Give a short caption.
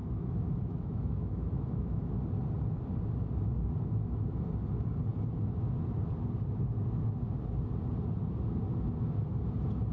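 Steady road and engine noise inside a small Chevy Spark hatchback's cabin while driving on a highway.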